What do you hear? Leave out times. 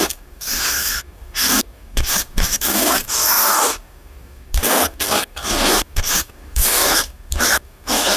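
Pencil strokes scratching on paper: a quick, irregular run of short scratchy strokes.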